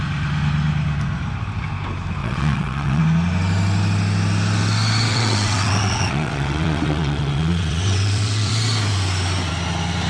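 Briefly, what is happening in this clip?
Ford F-450's Power Stroke V8 diesel working under load as the truck crawls up a steep rock slab.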